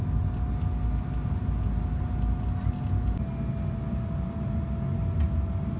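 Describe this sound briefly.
Jet airliner cabin noise in flight: a steady low rumble with a thin engine whine.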